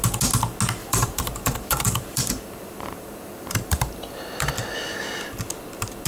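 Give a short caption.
Computer keyboard typing.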